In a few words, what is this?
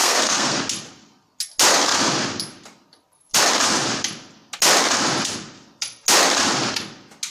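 pistol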